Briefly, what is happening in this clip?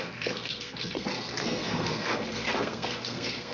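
Three-week-old French bulldog puppies lapping and smacking at soft food: a faint, continuous patter of quick wet clicks.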